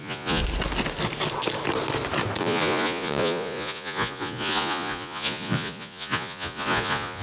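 Plastic wrapping and tape on a cardboard shipping box crinkling and rustling as hands open it, with many sharp crackles and taps.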